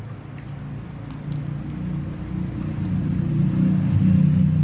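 A motor vehicle's engine rumbling, growing steadily louder.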